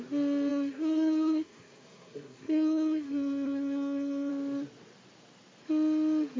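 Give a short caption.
A person humming a slow, soft lullaby tune in short phrases of two or three long held notes, with brief pauses between phrases.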